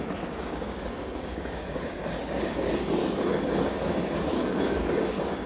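Freight train cars rolling past close by: a steady rumble and rattle of steel wheels on the rails, somewhat louder in the middle.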